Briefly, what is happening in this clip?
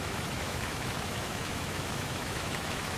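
Soft, steady rain falling, an even hiss that never lets up.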